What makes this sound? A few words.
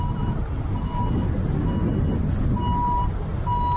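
reversing alarm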